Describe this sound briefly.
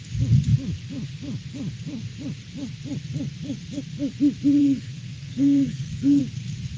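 Great horned owl hooting.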